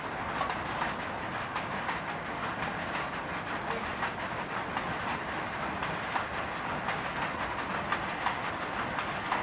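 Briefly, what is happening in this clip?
Hot oil sizzling and crackling steadily around paniyarams frying in the moulds of a cast-iron paniyaram pan over a wood fire, a dense hiss full of small pops.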